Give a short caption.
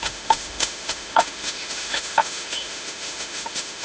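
Wooden pestle pounding in a wooden mortar.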